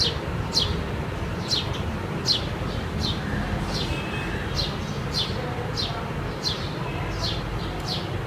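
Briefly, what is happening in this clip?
Bulbul calling.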